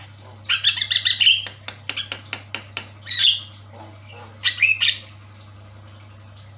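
Javan myna (jalak kebo) calling in short bouts of harsh, chattering calls, with a quick run of sharp clicks in the middle; the calls die away in the last couple of seconds. A low steady hum lies underneath.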